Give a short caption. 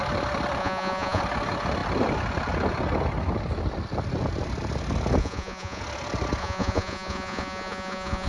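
The Caterpillar diesel engine of a 1999 Kenworth tandem-axle truck idling, a steady low rumble with a few brief sharp ticks along the way.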